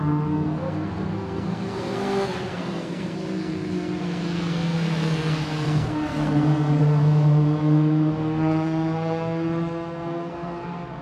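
Small vintage sports-car engines under two litres racing past at speed, several engine notes overlapping and gently rising and falling in pitch; the sound fades near the end.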